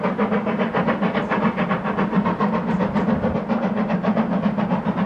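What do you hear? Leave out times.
Steam locomotive working hard as it hauls its train away: a steady, rapid beat of exhaust with steam hissing.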